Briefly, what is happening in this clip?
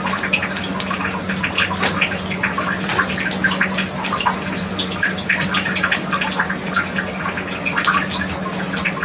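Kittens eating from bowls: a continuous irregular patter of small wet smacking, licking and chewing clicks. A steady low hum runs underneath.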